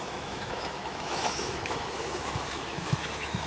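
Hoofbeats of a trotting horse on a sand arena surface: soft, muffled thuds, most distinct in the second half.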